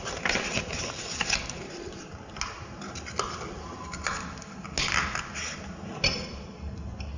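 Scattered light clicks and rustles of metal tongs and a paper strip being handled against a glass tumbler, with a small cluster of louder clicks near the end.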